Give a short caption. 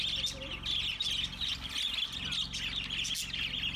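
A large flock of budgerigars chattering continuously, a dense mass of overlapping calls with many short sharp chirps.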